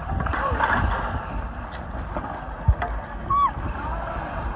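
Wind rumbling on the microphone over water and boat noise aboard a sailing catamaran, with faint voices early on, a sharp click about halfway, and a short high cry a little after.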